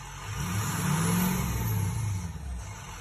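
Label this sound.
diesel engine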